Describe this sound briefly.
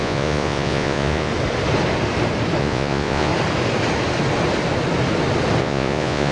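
Ocean surf breaking and washing over coastal rocks: a steady rush of waves.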